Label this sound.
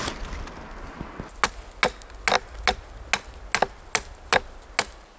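hatchet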